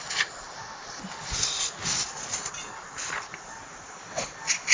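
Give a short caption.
Surgical suction tip drawing fluid from an open knee wound.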